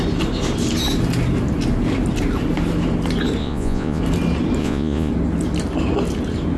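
Close-up eating sounds: chewing, and fingers mixing rice and curry on a steel plate, with small scattered clicks and a soft knock about five and a half seconds in, over a low steady hum.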